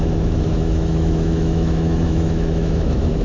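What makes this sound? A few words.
scooter engine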